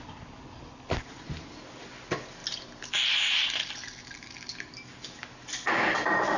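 Aerosol spray can fired through its red extension straw in one short hiss lasting just under a second. About two seconds later comes a loud, sharp knock with a brief metallic ring.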